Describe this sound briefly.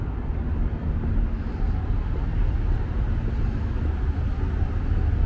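City street ambience.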